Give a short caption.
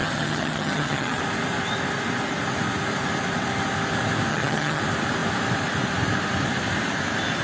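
A small mountain waterfall: water pouring over rock into a shallow pool and rushing around boulders, a steady, even rush of falling water.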